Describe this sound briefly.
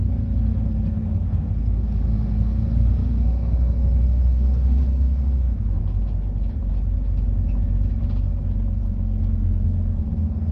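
Scania N230UD double-decker bus heard from inside the passenger cabin while under way: the five-cylinder diesel engine's steady drone with low road rumble, the engine note rising and easing as the bus drives.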